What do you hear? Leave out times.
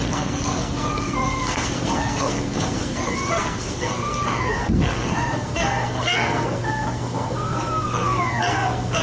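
Nine-day-old puppies squeaking and whimpering in many short, high, arching calls that often overlap.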